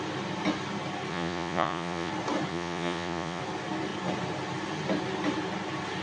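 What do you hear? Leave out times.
Steady fan hum, as from the kitchen exhaust fan, running without change.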